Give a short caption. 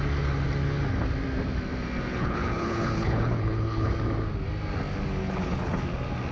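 Kawasaki Z125's small single-cylinder four-stroke engine running under way, its pitch rising and falling several times as the throttle opens and closes.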